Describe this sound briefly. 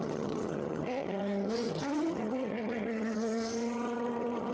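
Turismo Carretera race car engines accelerating and revving, several cars at once, their pitch climbing again and again as they pull through the gears.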